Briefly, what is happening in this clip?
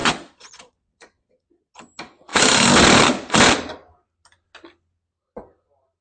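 DeWalt cordless impact driver running nuts onto a riding mower's drag link.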